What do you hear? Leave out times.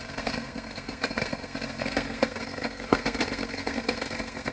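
Porter-Cable 6-gallon pancake air compressor's motor and pump running steadily, building tank pressure toward 150 psi. Its faulty pressure switch is not cutting the motor off at the set point.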